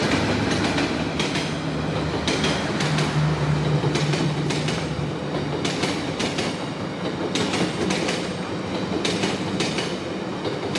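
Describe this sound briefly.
D19E diesel-electric locomotive passing with its SE4 passenger train.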